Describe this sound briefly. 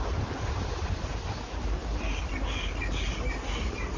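Outdoor ambience.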